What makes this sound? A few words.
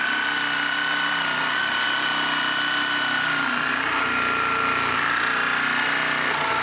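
reciprocating saw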